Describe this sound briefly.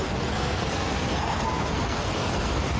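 Steady loud rush of water from an indoor sheet-wave surf machine, a thin sheet of pumped water shooting up the padded slope without let-up.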